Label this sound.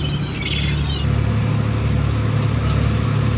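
boat engine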